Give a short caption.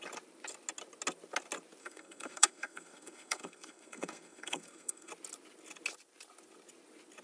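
Steel drill bits clinking and tapping as they are set one by one into the holes of a 3D-printed holder on a wooden block.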